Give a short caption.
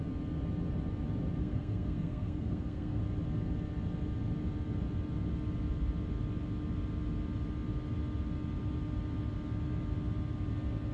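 Boeing 737-900's CFM56-7B jet engines at takeoff thrust, heard inside the cabin.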